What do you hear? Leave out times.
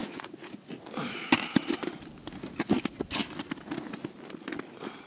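Close rustling and crackling of a winter jacket sleeve and a plastic bag.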